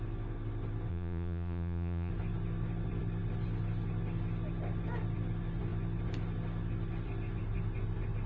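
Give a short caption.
A machine's steady low hum, even throughout.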